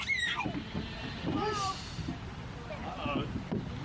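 Short bursts of voices: a high-pitched voice just after the start and adult voices, with a single sharp knock near the end, over a low background rumble.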